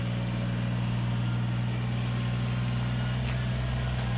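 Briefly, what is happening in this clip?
Diesel engine of compact earthmoving equipment running steadily at a constant speed.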